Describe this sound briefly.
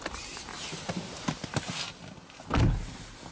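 Handling noises inside a car cabin: scraping, sliding and small knocks of seat and trim parts.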